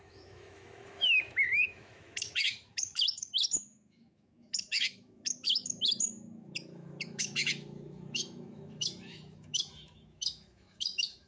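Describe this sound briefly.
Long-tailed shrike (cendet) singing.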